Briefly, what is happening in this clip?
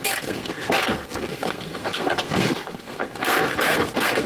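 A brush scrubbing copper grease onto a metal suspension bolt.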